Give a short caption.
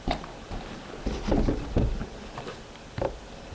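A cardboard shipping box being handled and unpacked close to the microphone.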